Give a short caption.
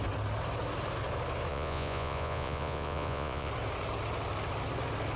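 Heavy off-road rally trucks driving on a sandy forest track, their diesel engines running hard with a deep rumble and changing revs.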